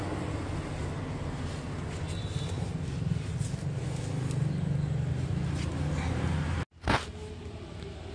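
Steady low hum of a vehicle engine running, breaking off for a moment about six and a half seconds in.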